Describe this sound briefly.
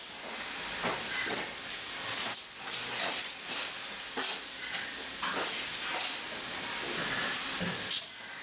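Automated plastics-processing machine cycling.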